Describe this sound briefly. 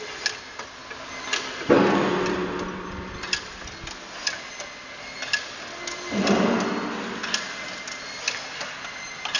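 Screen wire mesh weaving machine running forward, its loom mechanism knocking in a steady clacking rhythm.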